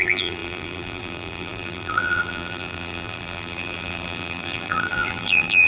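Birds chirping and trilling over a steady rushing hiss: a quick trill at the start, single short chirps about two and five seconds in, and a loud run of whistled notes near the end.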